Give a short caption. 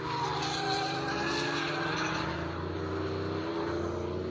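Drift cars sliding through a corner, engines revving up and down against the rev limit while the rear tyres screech.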